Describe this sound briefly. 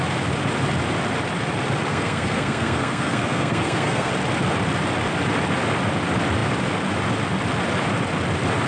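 Heavy rain hitting the windshield and roof of a moving car, heard from inside the cabin, mixed with tyre noise on the flooded road: a steady, dense rush.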